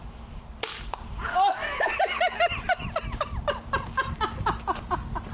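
Two sharp pops about a third of a second apart, a little over half a second in: a compressed-air (PCP) pepperball launcher firing a practice round and the ball striking. Then a man's voice in a run of short, loud cries as the ball hits his leg.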